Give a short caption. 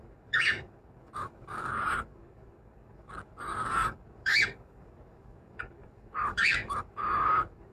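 Cockatiel chattering.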